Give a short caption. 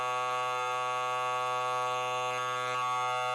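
Game-show buzzer held as one long, loud, steady buzz, sounding a wrong answer.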